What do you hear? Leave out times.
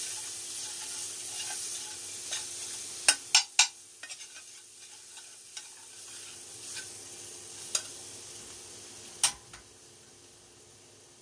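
Tikka masala paste sizzling in a metal frying pan on a gas burner while a metal spoon stirs and scrapes it. The sizzle gradually dies down as the heat is lowered.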